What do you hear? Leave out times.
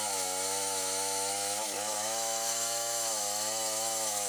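Two-stroke chainsaw running at full throttle and cutting lengthwise along a bengkirai hardwood plank. The engine pitch repeatedly dips and recovers as the chain is loaded in the cut.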